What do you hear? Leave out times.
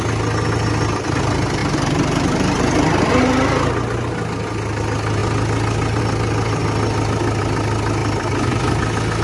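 Mahindra 575 tractor's four-cylinder diesel engine running as the tractor is driven.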